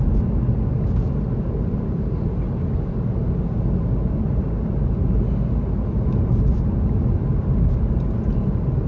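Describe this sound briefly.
Car pulling away and accelerating.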